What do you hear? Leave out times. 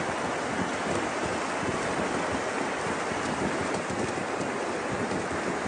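A large audience applauding steadily.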